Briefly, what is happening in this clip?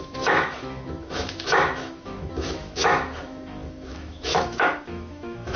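Chef's knife chopping raw sweet potato on a wooden cutting board.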